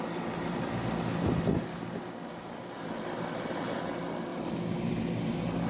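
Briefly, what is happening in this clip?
Old Goodman packaged HVAC unit running, its top condenser fan blowing air steadily over a constant low hum.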